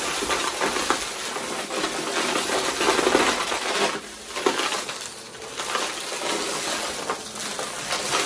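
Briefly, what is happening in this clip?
Vacmaster upright bagless vacuum cleaner sucking up coins, confetti and small debris from a carpet: a dense, continuous crunch and clatter of coins and bits rattling up through the machine, swelling and dipping as it is pushed back and forth.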